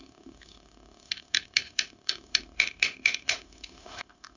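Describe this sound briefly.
Small plastic craft containers clicking and tapping as glitter, sequins and pearl beads are shaken out onto slime in a glass dish. The clicks come in clusters.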